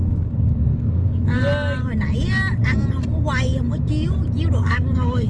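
Steady low road and engine rumble heard inside the cabin of a moving car, with a woman's voice over it from about one and a half seconds in.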